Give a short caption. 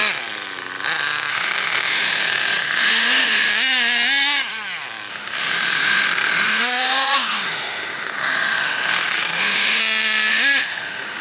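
Small nitro engine of an OFNA Ultra LX Comp RC buggy being driven, its pitch rising and falling again and again as the throttle is blipped.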